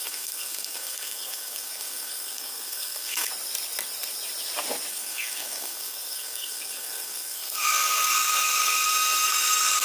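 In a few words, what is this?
insects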